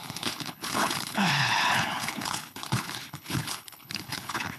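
Large cardboard shipping box being torn open by hand: cardboard and packing tape crinkling and rustling with scattered small clicks, and one loud tearing rip about a second in.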